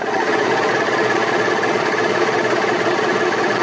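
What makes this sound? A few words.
overlocker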